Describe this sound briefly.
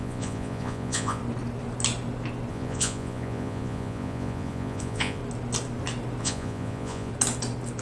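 Close-miked eating sounds.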